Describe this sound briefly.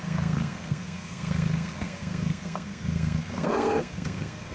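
Mother cat purring faintly in a steady, pulsing rhythm.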